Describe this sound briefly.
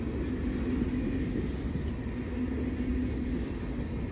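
Freight cars of a mixed CSX freight train rolling past at close range: a steady rumble of steel wheels on the rails.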